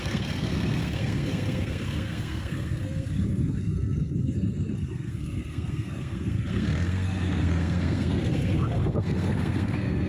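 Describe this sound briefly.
Diesel farm tractor engine running steadily under load, driving a rotary tiller through the field soil.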